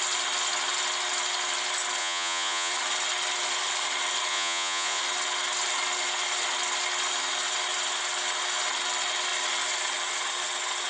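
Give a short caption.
Metal lathe turning a naval brass gear blank under a heavy roughing cut, hogging off the free-cutting brass as chips pile up. The lathe runs at a steady level, a hum of several steady tones under the hiss of the cut.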